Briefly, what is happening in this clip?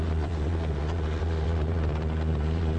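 The Caterpillar 3406B diesel of a 1984 Peterbilt 362 cabover pulling at highway speed under load, a deep steady drone.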